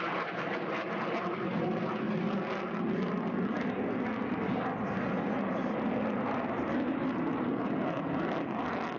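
Twin-engine military fighter jet flying a display pass overhead: loud, steady, rough jet-engine noise that swells slightly about a second in.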